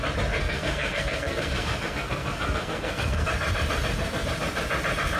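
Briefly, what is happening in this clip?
Steam locomotive working a train.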